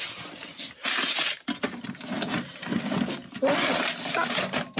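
A stuck toolbox drawer being tugged and pushed, scraping and clattering with sharp knocks as it jams.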